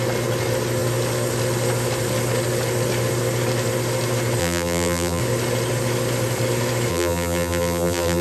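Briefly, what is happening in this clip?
Atlas TH54 lathe running steadily under its electric motor and belt drive, a constant hum with a hiss over it. A cloth strip is held against the spinning chuck.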